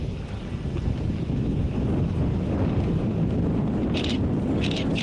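Wind buffeting the camera's microphone during a tandem parachute descent and landing: a steady low rumble with no tune or voice in it.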